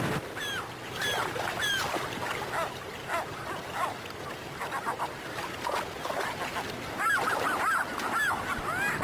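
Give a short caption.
A group of gulls calling: many short, overlapping cries that rise and fall in pitch, over the steady rush of a shallow, fast river.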